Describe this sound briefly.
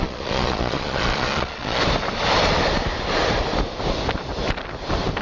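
Freight train of loaded car-carrier wagons rolling past on the adjacent track, a steady rumble of wheels on rail, mixed with wind on the microphone and inline skate wheels rolling on wet asphalt.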